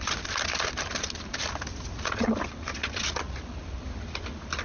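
Packaging crinkling and rustling as the contents of a new flat iron's box are handled and pulled out, in several irregular bursts.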